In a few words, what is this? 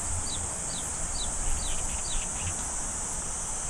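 bird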